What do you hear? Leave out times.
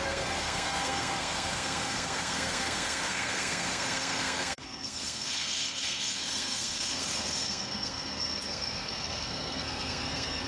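A CNC vertical turret lathe's driven tool spindle chamfering bolt holes in a machined steel ring: a steady machine hum with high, steady whining tones from the spindle and cutter on the metal.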